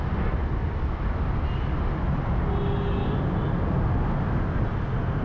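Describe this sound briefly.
Steady road noise of a motor scooter riding through busy city traffic: its small engine, tyres and surrounding vehicles blend into one continuous sound, with wind on the microphone. A few brief higher-pitched sounds from the traffic come through now and then.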